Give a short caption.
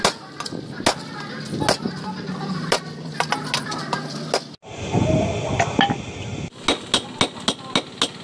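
Hammers striking a red-hot leaf-spring steel cleaver blank on a steel post anvil, sharp ringing blows.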